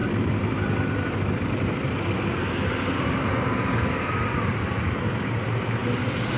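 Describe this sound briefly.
Steady road traffic noise of trucks and cars passing.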